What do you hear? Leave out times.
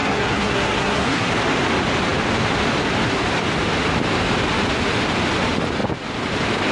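Steady, loud rushing noise of Niagara Falls' falling water and the churning river below.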